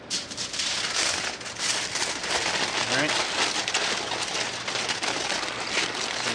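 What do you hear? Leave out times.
Aluminium foil crinkling and crackling continuously as hands roll and crimp its edges tightly around a wrapped rack of ribs to seal the packet.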